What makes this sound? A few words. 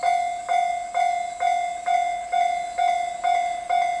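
crossing bell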